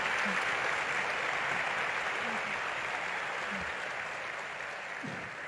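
Audience applauding, gradually dying away.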